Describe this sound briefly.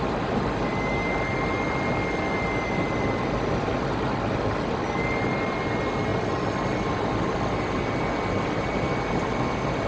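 Steady rushing noise of airflow and engines heard inside an airliner cockpit on final approach, with a faint thin tone that comes and goes.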